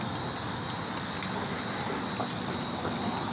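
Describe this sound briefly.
Steady high-pitched insect chorus over a low, even background hum, with a few faint clicks.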